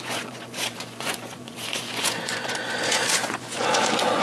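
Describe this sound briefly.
Bible pages being turned and leafed through.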